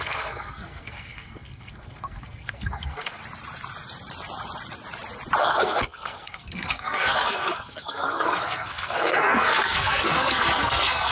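Splashing through shallow creek water as a person and a dog wade and run through it. The splashing starts faint, then gets louder and busier from about halfway through.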